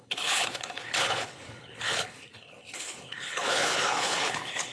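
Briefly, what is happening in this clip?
Plastic spoon scraping thick frost off a freezer's inner walls.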